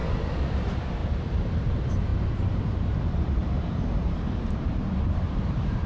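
Steady low rumble of outdoor background noise, even throughout, with no distinct event standing out.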